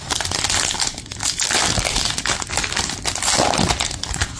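Foil wrapper of a Panini Contenders football card pack crinkling and tearing as the pack is opened by hand, in a rapid irregular crackle with louder spells about two and three and a half seconds in.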